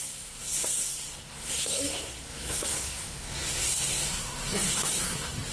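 Hand floor air pump worked in steady strokes, a hiss of air with a small click at each stroke, about once a second, as it inflates an inflatable roly-poly toy.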